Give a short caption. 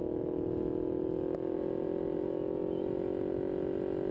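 2012 Kawasaki Ninja 250's parallel-twin engine running loud through a nearly straight-piped DanMoto XG-1 exhaust while cruising, heard from on the bike.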